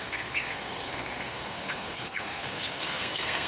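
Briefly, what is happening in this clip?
Outdoor lakeside ambience with birds calling.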